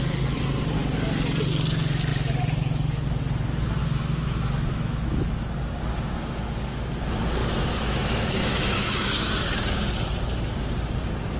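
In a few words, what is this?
motorcycle engine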